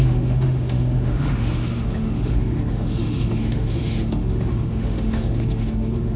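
Toyota Land Cruiser 100's V8 engine running at a steady, even drone while driving slowly over a loose gravel track, heard from inside the cabin, with tyre rumble and small knocks from the stones.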